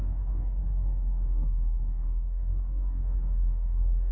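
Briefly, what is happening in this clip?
Heavy earthmoving machinery's diesel engine running under load, a deep steady rumble.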